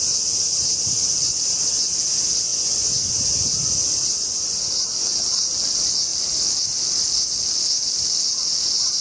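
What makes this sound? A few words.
insects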